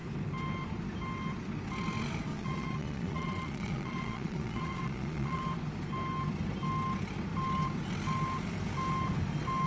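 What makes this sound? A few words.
reversing alarm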